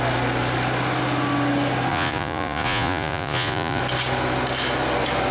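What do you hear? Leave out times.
Tandem asphalt roller's diesel engine running steadily as the machine rolls over fresh asphalt close by.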